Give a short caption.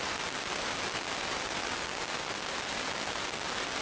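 A steady, even hiss with no voice or tones in it, like rain or wind noise, starting abruptly at a cut.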